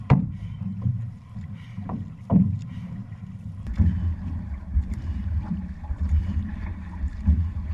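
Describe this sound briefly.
Outrigger canoe (va'a) paddled on choppy water: water slapping and splashing close to the hull.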